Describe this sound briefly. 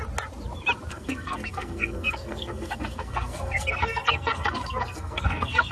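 Young chickens clucking and peeping, many short calls overlapping, over a steady low rumble with frequent small clicks.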